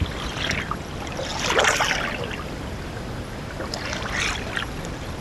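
Water swishing and splashing as a bucktail and rod tip are drawn through a figure eight beside the boat, with the loudest swish about two seconds in and another a little after four seconds, over a steady low rumble.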